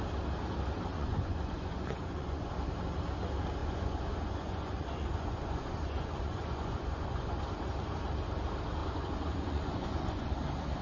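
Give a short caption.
Steady low rumble from a stopped freight train, typical of its diesel locomotives idling.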